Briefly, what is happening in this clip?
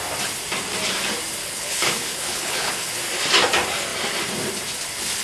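Steam locomotive simmering on shed with a steady hiss of steam, while it is being disposed of.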